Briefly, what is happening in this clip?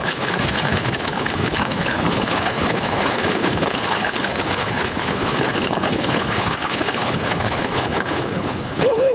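Skis running and scraping over packed snow during a downhill run: a continuous loud, crackling hiss.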